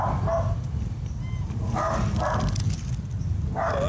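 A domestic cat meowing twice, about two seconds apart, the hungry calls of a cat waiting to be fed.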